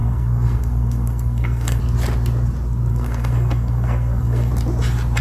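Hardcover picture book being opened and its pages turned: faint scattered rustles and soft clicks of paper and cover, over a low steady hum.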